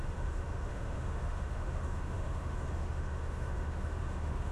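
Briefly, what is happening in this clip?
Steady low drone of a semi truck's diesel engine and road noise heard from inside the cab while driving, unchanging throughout with no distinct events.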